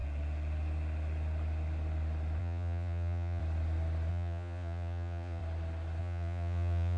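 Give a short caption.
Homemade low-solidity fan impeller with only a few long blades, spinning on a CPU tower heatsink: a loud low hum with a stack of overtones.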